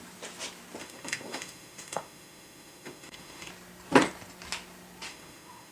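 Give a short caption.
Scattered metallic clinks and taps, a dozen or so at uneven intervals, of an adjustable wrench against the steel bolts and column base of a floor drill press as its mounting bolts are snugged down.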